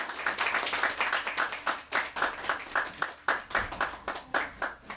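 A small audience applauding by hand, the clapping thinning to scattered claps and fading out near the end.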